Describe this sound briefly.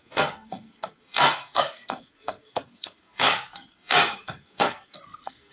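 A pestle pounding boiled chicken meat in a ceramic plate.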